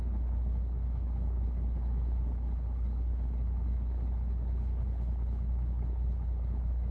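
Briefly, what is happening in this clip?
Inland cargo ship's diesel engine running steadily under way, a constant low drone.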